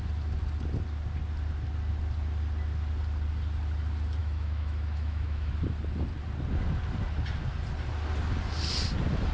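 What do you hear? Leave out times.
Gusty wind buffeting the microphone.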